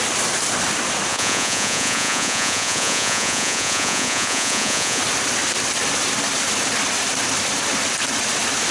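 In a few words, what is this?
digging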